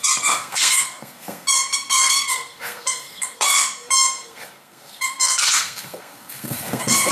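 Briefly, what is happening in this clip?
Two small dogs playing rough over a plush toy, with repeated short bursts of high squeaking coming in quick clusters.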